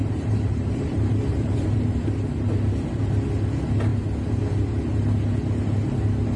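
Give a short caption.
Engine of heavy lifting equipment running steadily, a loud, even low drone with no revving.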